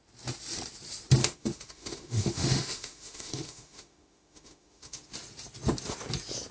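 Soft, irregular taps and rustles of a toddler shifting on a play mat and getting to his feet, with a brief quiet spell a little past the middle.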